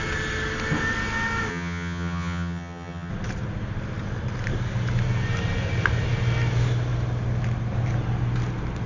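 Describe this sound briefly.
Compressor running with a steady, continuous buzz.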